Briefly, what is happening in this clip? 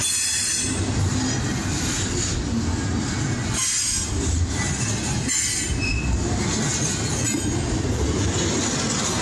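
Double-stack intermodal container train of well cars passing close by, a steady loud rumble and clatter of steel wheels on rail.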